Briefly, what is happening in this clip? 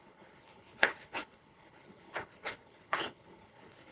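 A kitchen knife chopping a tomato on a cutting board: about ten faint, irregular taps, often in quick pairs, as the blade cuts through and meets the board.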